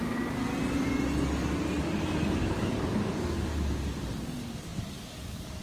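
CNG-powered Heil automated side-loader garbage truck pulling away, its engine and driveline whine rising in pitch as it gathers speed, then fading as it moves off.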